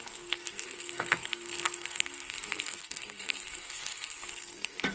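Green peas and cauliflower sizzling in hot mustard oil in a pressure cooker, with a steel ladle scraping and clinking against the pot. The loudest clinks come near the end.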